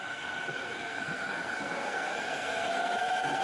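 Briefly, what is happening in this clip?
Toei 10-300 series electric train pulling out of the station.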